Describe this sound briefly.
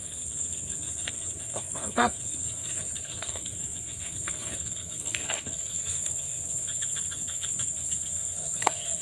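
Insects in the grass making a steady, high-pitched drone.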